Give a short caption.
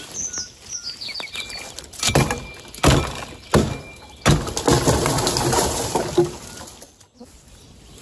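Wood being chopped.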